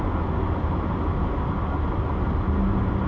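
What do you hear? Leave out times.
Steady road and tyre noise heard inside a car cruising at highway speed, a continuous low rumble with a faint steady whine, broken by scattered light ticks and rattles.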